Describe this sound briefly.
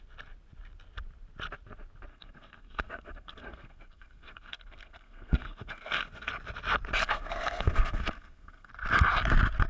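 Mountain bike rolling along a dry dirt and gravel forest trail: tyres crunching and scraping on the ground, with irregular clatters and knocks from the bike over bumps.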